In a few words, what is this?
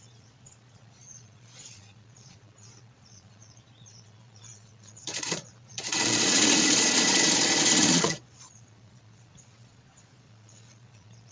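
sewing machine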